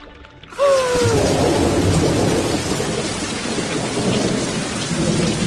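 A loud rush of rumbling, hissing noise like heavy rain and thunder breaks in suddenly about half a second in and runs on steadily. A short falling wail sits at its start.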